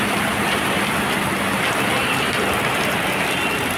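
Heavy rain falling steadily onto a flooded street, an even hiss.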